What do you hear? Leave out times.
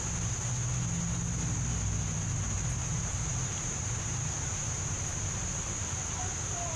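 Steady background noise: a constant high-pitched whine or chirring over a low hum, with a few faint ticks and no distinct event.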